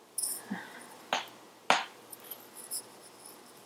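Hands handling a stuffed crochet cushion: faint scratchy rustles of the yarn, with two sharp clicks, one a little over a second in and the other about two seconds in.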